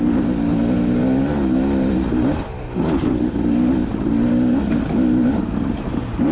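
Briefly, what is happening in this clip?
Dirt bike engine running under load on a trail, its pitch rising and falling with the throttle.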